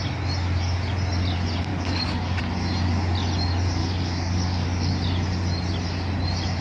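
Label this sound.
bird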